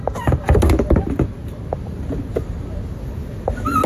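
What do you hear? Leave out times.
Irregular clicks, knocks and rattles of plastic bumper clips being pulled and the bumper cover and bracket being handled on a car's front end.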